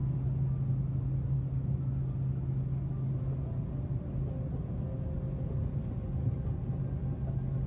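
Steady low drone of airliner cabin noise, even and unbroken throughout.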